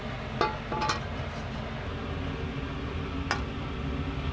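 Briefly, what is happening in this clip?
A black wok on a gas range, knocked and handled with a few sharp clicks over a steady low rumble.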